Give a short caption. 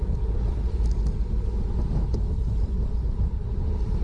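Wind buffeting a helmet- or bike-mounted GoPro microphone as a bicycle rides at speed: a loud, steady, low rumble with scattered small clicks and ticks.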